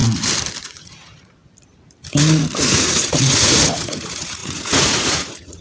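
Thin plastic grocery bags crinkling as they are handled and opened, in two spells: a short one at the start and a longer one of about three seconds after a pause in the middle.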